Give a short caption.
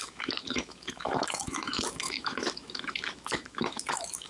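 Close-miked chewing of a fried chicken and fries meal by two people.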